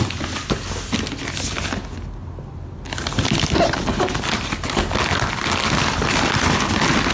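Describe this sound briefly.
Plastic packaging crinkling and tearing as parcels are unwrapped by hand, with cardboard being handled, in bursts with short pauses.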